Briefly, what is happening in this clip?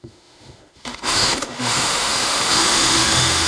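Power drill boring a 10 mm hole with a spade bit through foam trackbed into a wooden baseboard, for a point motor's actuating arm.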